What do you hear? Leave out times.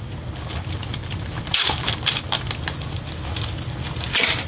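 Flexible foil-wrapped duct crinkling and crackling in irregular bursts as it is handled and pushed onto the bathroom fan's duct collar, over a steady low hum.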